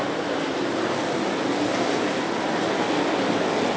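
Dirt late model race cars' V8 engines running at speed through the turns, blending into one steady drone whose pitch wavers slightly.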